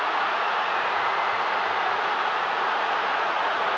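Steady crowd noise of a packed football stadium: a continuous, even wash of many voices with no single cheer standing out.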